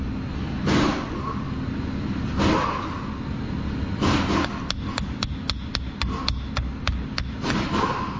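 A 10 mm wrench being worked on a small-engine carburetor's float-bowl bolt to loosen it: several knocks a second or two apart, and in the middle a quick even run of about a dozen sharp clicks, about five a second.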